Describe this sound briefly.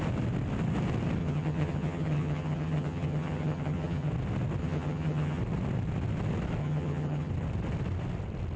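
Motorcycle riding at steady cruising speed, heard from a camera on its handlebars: a steady low engine drone mixed with wind and road noise rushing over the microphone.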